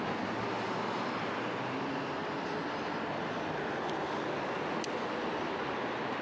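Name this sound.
road traffic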